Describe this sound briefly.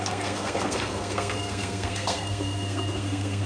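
Electric motor running with a steady, unbroken hum. A few faint clicks lie over it.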